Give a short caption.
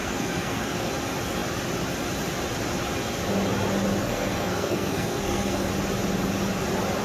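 Toshiba BP-150 R22 CNC horizontal boring mill running under power: a steady machine hum.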